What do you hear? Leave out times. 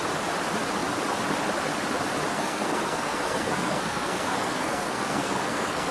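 Water stream running over rocks: a steady, unbroken rush of flowing water.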